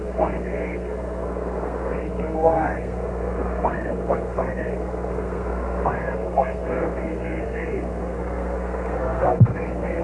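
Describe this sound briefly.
Apollo 8 space-to-ground radio circuit, noisy and narrow-band.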